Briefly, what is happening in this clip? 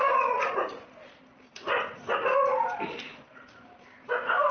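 A dog whining and yelping in a string of four short calls that slide down in pitch.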